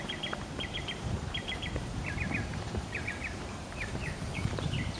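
A songbird calling over and over in quick groups of three or four short, high chirps.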